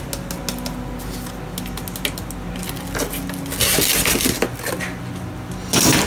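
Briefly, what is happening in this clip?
Unpacking noises from a cardboard box of soil and a plastic bag.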